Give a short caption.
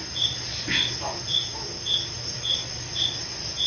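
Crickets chirping faintly.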